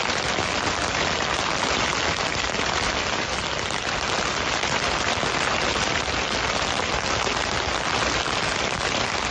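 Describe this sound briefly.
Steady rain falling on a tent, heard from inside, with many individual drops ticking on the fabric.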